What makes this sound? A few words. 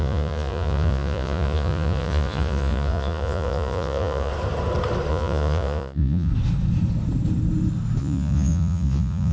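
diesel engine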